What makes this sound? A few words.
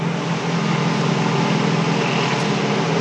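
hum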